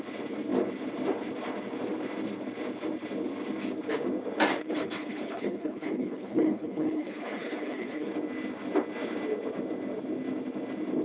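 Inside the cab of a moving DB Class 420 electric multiple unit: the steady hum of the train's running gear and equipment, with wheels clicking over rail joints and points. About halfway there is a louder burst of a few sharp knocks.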